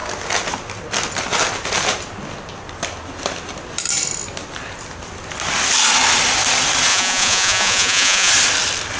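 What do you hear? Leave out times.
A plastic packet of sugar is rustled and a clear plastic jar is handled, with a few sharp clicks.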